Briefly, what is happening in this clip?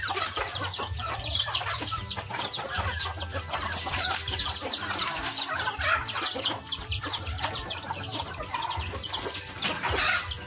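A flock of free-range chickens, chicks among them, clucking and peeping continuously as they feed on corn, with many quick high chirps throughout.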